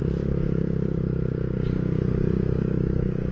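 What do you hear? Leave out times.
Yamaha Vixion's single-cylinder four-stroke engine running steadily at moderate revs while riding in traffic.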